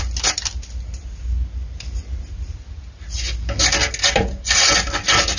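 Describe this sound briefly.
A thin metal tool scraping and scratching crusty deposits off the ribbed stainless-steel coil inside a boiler's combustion chamber, in quick gritty strokes.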